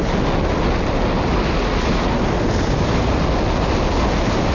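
Steady wind buffeting the microphone, over sea waves breaking and splashing against a stone seawall.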